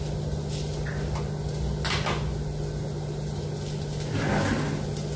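Kitchen handling sounds over a steady low hum: a sharp clink about two seconds in as a metal spoon is set down, and a brief rustle near the end.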